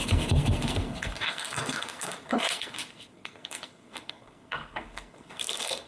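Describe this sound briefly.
Knife blade scraping around the inside edge of a metal baking sheet to loosen a baked sponge cake, a dense run of small scratches and clicks.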